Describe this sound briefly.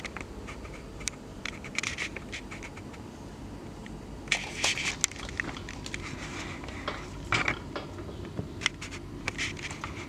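Irregular rustling, scratching and clicking on towel bedding as the cats move about, coming in short clusters with quieter stretches between.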